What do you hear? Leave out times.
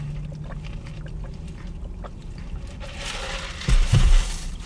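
Soft-drink being sipped through a plastic straw from a paper cup, a faint liquid gurgle.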